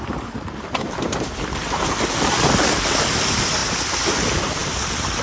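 Car driving through a shallow river crossing: water splashing and rushing around the wheels, steady and swelling a little midway.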